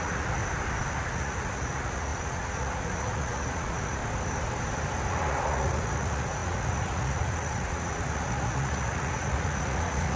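Insects trilling in two steady high-pitched tones, one of which stops about seven and a half seconds in, over a faint low rumble of outdoor background noise.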